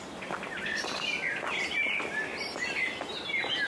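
Songbirds singing, a run of quick twittering chirps that grows busier about a second in, over footsteps at about two steps a second.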